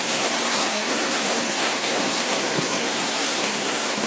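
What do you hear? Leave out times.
Heavy rain pouring onto wet paved ground and standing water, a steady even rush.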